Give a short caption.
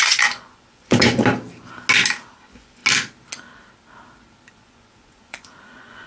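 Hands rummaging through a small box of craft supplies for closure magnets: a series of short knocks and rattles.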